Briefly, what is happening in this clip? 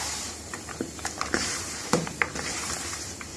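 Gram flour being spooned into and mixed through sliced onions in a bowl for onion bhaji batter: irregular light clicks and taps against the bowl with soft rustling of the coated onions.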